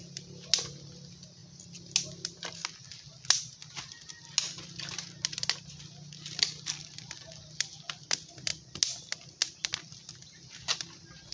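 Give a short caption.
Small wood fire crackling and popping under green bamboo cooking tubes, with sharp, irregular snaps of dry twigs as sticks are fed in.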